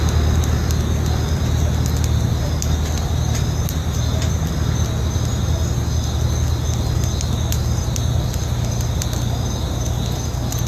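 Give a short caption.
Crickets chirping steadily in the night, with scattered sharp crackles from small flames burning around a grave, over a steady low hum.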